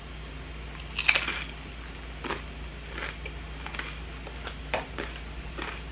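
Close-up biting and chewing of crunchy sesame-seed rice-cracker nachos: one loud crunch about one and a half seconds in, then softer crunches about once a second as she chews.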